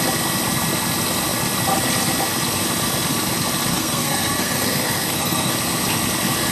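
Vertical knee mill running at about 2400 RPM, its 1/4-inch end mill cutting a notch into an aluminium mount: a steady machine hum with several steady tones.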